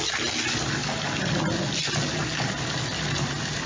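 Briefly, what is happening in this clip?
Water running steadily from a bathtub mixer tap and splashing into the tub as it fills.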